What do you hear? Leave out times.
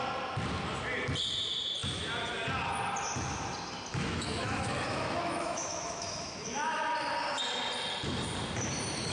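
Basketball bouncing on a hardwood gym floor during play, with players' voices calling out, echoing in a large hall.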